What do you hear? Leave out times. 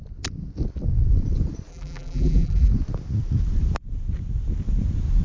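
Low, uneven rumble of wind and handling noise on a hand-held camera's microphone while walking on a trail, with footsteps.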